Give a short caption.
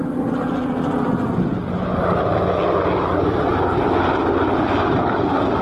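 Propeller aircraft passing low overhead: a loud engine and propeller drone whose pitch slides downward as it goes by.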